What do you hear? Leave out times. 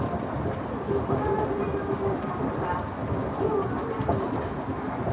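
Escalator in an old department store running, its electric drive machinery giving a steady, loud low rumble. Faint voices of passers-by come through now and then.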